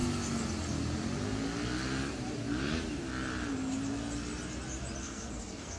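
A motor vehicle engine running close by, its pitch dipping and rising a few times and fading slightly toward the end.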